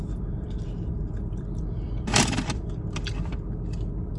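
Steady low hum inside a parked car, with one short crackling rustle about halfway through and a few faint clicks after it.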